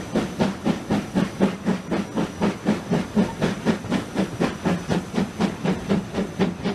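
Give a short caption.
GWR tank steam locomotive working a train, heard from the carriage right behind it.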